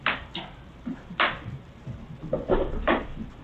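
A cat at play: irregular sharp taps and scuffs, the loudest a little under one and a half seconds in and about three seconds in.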